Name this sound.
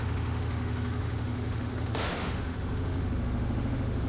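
motorcycle engine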